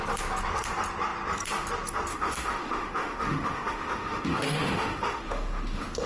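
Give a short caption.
Bernese mountain dog panting fast and steadily. Thin clicks of grooming scissors snipping the fur around its paw come through.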